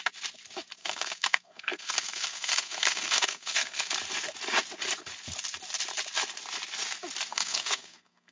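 Packing material crinkling, rustling and tearing as a shipping box is unpacked by hand, a dense run of crackles that stops about seven and a half seconds in.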